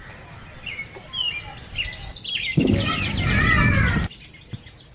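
Small birds chirping in short calls. About three seconds in, a louder noisy passage with a pitched call over it lasts about a second and a half, then cuts off suddenly.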